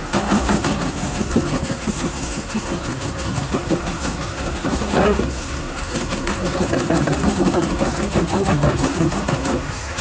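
A flat paintbrush worked quickly back and forth across a painted board, giving a dense, scratchy rubbing that lays down a streaked background texture. A steady low hum runs underneath.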